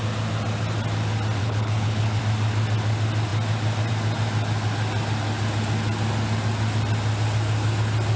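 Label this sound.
truck engine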